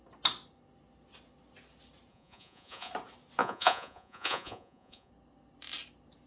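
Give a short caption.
Scattered clicks and short rattles of hands handling a battery maintainer's plastic leads and cords.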